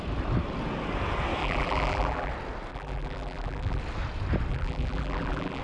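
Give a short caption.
Wind on the microphone and low rumble while cycling along a road. Three passing vehicles rise and fade in turn.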